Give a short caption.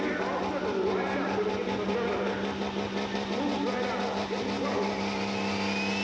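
Diesel pulling truck (a Dodge Ram) with its engine held at high revs.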